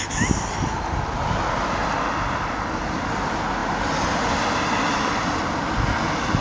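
Steady street noise from road traffic, swelling a little toward the middle, with a few short low bumps near the end.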